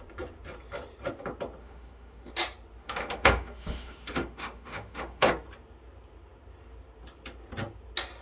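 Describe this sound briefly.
Irregular clicks, taps and clinks of a screwdriver and small screws being worked out of a network switch's circuit board and metal chassis, with a few sharper knocks standing out from the rest.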